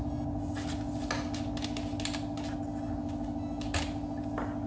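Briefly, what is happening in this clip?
Plastic clicks and taps as a GM truck climate control panel is unclipped and handled.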